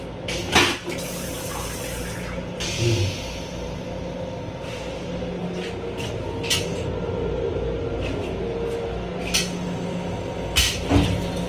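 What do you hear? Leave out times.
M7 railcar restroom toilet.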